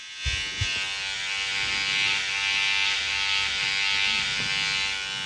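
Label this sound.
hair clippers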